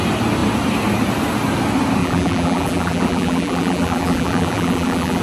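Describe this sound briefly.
JR East E233-series electric commuter train pulling out of a station platform, with a steady rumble of wheels and running gear and a faint motor whine that changes pitch as the train gathers speed.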